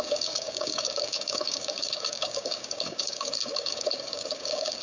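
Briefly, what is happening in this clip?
Underwater sound over a rocky seabed: a constant, dense crackle of fine clicks over a steady hum.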